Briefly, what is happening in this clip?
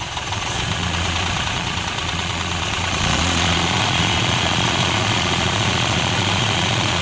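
Mahindra 453 tractor's diesel engine running.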